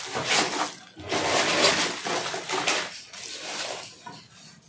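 Spatula stirring and scraping thick, sticky carrot halwa against the sides of a steel kadhai, in several uneven strokes that fade out in the last second or so.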